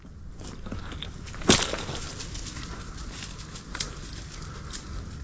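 Footsteps and rustling through dry scrub undergrowth, twigs and dead leaves crackling, with a sharper snap about one and a half seconds in.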